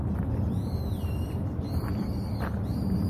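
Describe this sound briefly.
A bird calling over and over.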